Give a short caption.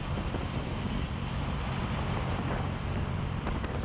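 Sport motorcycle running at steady freeway speed.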